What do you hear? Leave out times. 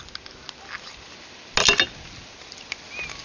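Hands handling and pulling apart raw quail carcasses: scattered soft wet clicks and tearing.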